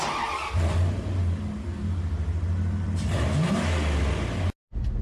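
Off-road vehicle engine revving and running hard, with a short rise in pitch about three and a half seconds in. The sound drops out abruptly near the start and again near the end.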